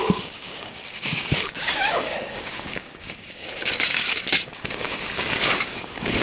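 Irregular rustling, crinkling and small knocks of fishing gear being handled in a plastic tackle box, with plastic bag and clothing rustling.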